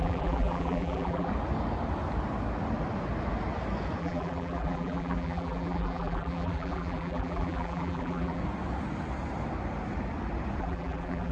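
Steady hum of highway traffic: tyre and engine noise from cars on the road, even throughout with no single car standing out.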